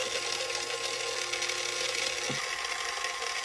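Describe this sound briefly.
Small battery motor of an Eggmazing egg-decorating spinner whirring steadily as it turns a ball ornament, with markers held against the spinning surface.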